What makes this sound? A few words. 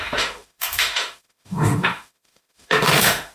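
plastic toy pieces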